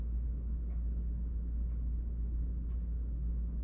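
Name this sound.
room noise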